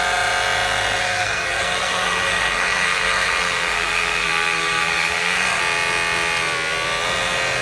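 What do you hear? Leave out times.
Small electric gear motors of a Huina RC toy excavator whining as the boom, arm and bucket dig and the upper body swings, the pitch stepping up and down as different motors start and stop.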